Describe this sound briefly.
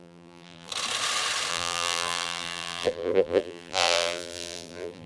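Mixed bird seed poured into a clear plastic feeder tube.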